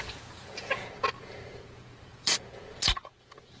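Aluminium can of G Fuel energy drink being handled and cracked open: faint rustling and clicks, then two sharp pops about half a second apart near the end as the tab breaks the seal.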